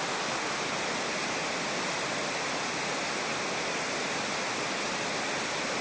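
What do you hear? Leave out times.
Steady rushing of a mountain river's shallow current running over stones and gravel.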